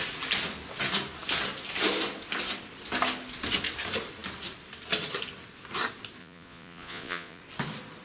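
Footsteps going down concrete stairs gritty with dust and debris, about two steps a second, each a short scuffing strike, growing fainter near the end.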